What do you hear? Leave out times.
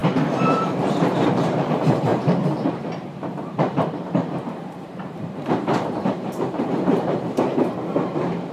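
Inside a JR Kyushu 811 series motor car with thyristor phase-control equipment, running on the line.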